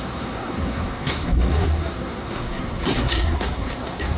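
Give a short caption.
A silicone spatula scraping thick, sticky meringue off a stand mixer's wire whisk attachment, with quiet scattered clicks and taps of the spatula and whisk wires and a couple of soft thumps.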